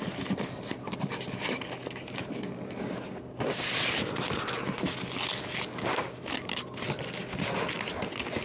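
Construction paper being folded and creased by hand: irregular rustling and crinkling with small clicks, and a louder rustle about three and a half seconds in.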